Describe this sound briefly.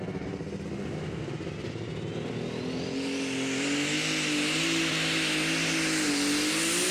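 Light Super Stock pulling tractor's engine under full power on a pull.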